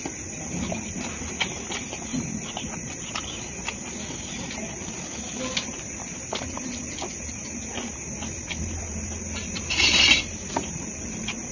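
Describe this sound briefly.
Close-up eating sounds of a person eating rice by hand from a steel plate: soft chewing and mouth clicks.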